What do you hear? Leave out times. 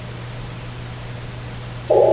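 Icom IC-7300 receiver audio through a narrow CW filter.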